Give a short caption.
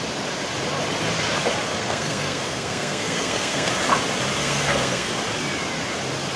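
A 4x4 pickup truck's engine running at low revs, crawling through undergrowth, over a steady rushing noise of flowing river water.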